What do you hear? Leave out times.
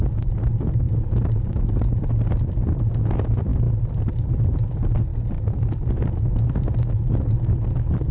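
Road bike's rear tyre rolling over tarmac, a steady low rumble of tyre and road vibration picked up right beside the wheel, with frequent small knocks and rattles from bumps in the road surface.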